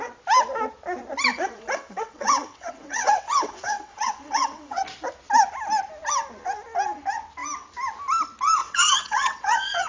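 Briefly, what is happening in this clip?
Litter of two-week-old hovawart puppies squeaking and whimpering without pause, many short high cries overlapping one another.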